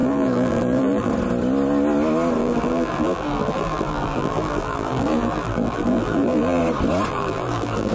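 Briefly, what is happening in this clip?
Husqvarna TE250 two-stroke dirt bike engine under way on the trail, revving up and falling back again and again as the throttle is worked.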